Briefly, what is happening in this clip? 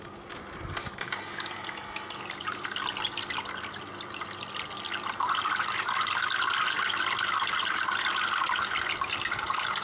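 GEX aquarista Multi Auto Cleaner in cleaning mode: water trickles and splashes from its filter cup back into the aquarium, with bubbles popping at the surface.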